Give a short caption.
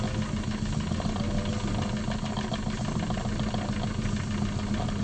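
Wilesco D21 model live-steam stationary engine running steadily at speed, its piston and flywheel going with a rapid, even mechanical beat.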